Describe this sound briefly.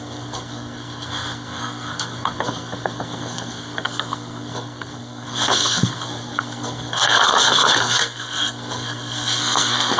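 Paper pages of a picture book being handled and turned, with a few light clicks and taps, over quiet room tone.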